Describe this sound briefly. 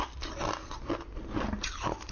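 Green frozen ice cubes being bitten and chewed close to a clip-on microphone.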